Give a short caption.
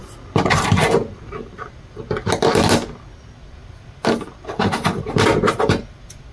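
Paper and thread handling noise: about six short scratchy rustles as a needle and thread are worked through a paper page by hand.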